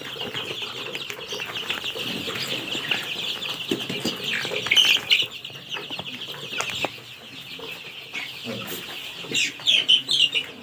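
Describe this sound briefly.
A brood of young chicks peeping continuously, many short high calls overlapping, with a few louder bursts of peeping, over the light patter of feed grain poured by hand into a plastic feeder.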